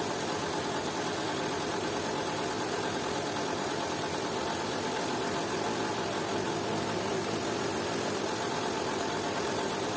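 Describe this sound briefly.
Jiangdong 8 hp single-cylinder diesel engine running steadily, belt-driving a coffee huller through dry coffee beans.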